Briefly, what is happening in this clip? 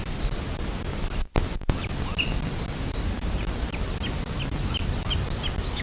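Bird chirps: short, high, slightly falling calls repeated in quick runs over a faint low background rumble.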